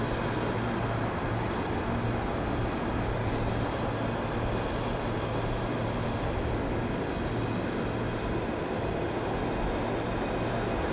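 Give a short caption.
Allison T56 turboprop engines of a Lockheed C-130H Hercules running while the aircraft stands still: a steady propeller drone with a high, thin turbine whine.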